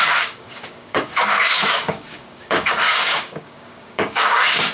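Hand plane taking shavings off a cedar board: about four strokes, one every second and a half, each a short hiss of the blade shearing wood.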